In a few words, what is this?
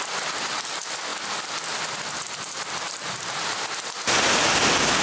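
rain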